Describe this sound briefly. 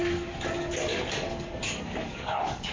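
Scattered light clicks and clinks of hand work on a trellis frame, irregular and sharp.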